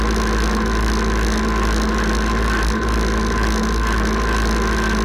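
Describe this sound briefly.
Kubota tractor's diesel engine running loud and steady while pulling a chain harrow across a field.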